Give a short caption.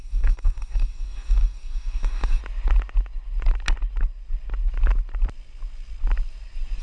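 Heavy wind buffeting on the action camera's microphone as a dirt-jump hardtail on slick tyres is ridden fast down a forest downhill trail, with frequent sharp clatter and knocks from the bike rattling over roots and bumps.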